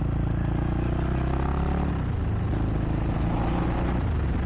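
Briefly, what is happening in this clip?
Single-cylinder 600cc Husqvarna engine of a CCM Maverick motorcycle under way, heard from the rider's seat.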